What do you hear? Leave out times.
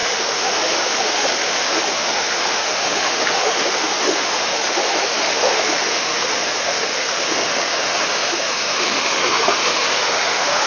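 A small stream running over rocks through a narrow rock gorge: a steady, even wash of flowing water that does not let up.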